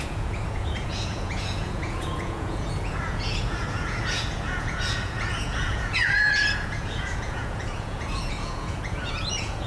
Currumbin QLD, Australia - Morning sounds in the garden
This was recorded in my garden in the morning in March. It was a warm, slightly overcast & windy morning. Birds, kids walking to school, traffic, wind chimes and a moth flying passed the microphone at 1:42 and 1:48. Recorded on a Zoom H4N.
27 March 2015, 08:45